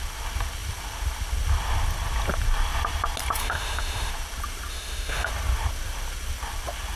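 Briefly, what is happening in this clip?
Muffled underwater sound picked up by a camera in its housing: a steady low rumble of moving water and handling.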